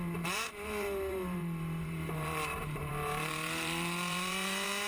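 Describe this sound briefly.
Ferrari 360 Challenge Stradale's V8 exhaust, heard right at the twin tailpipes: it runs steadily.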